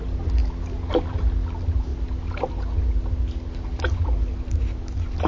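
Steady low rumble of open-air noise under a faint steady hum, with four small clicks and taps from hands handling a fishing rod's line and hook, the loudest about a second in.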